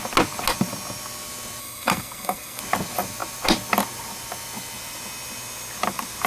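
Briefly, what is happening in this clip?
Plastic clicking and clacking from a working BMW R90S engine model kit as its timing gears and rocker arms turn.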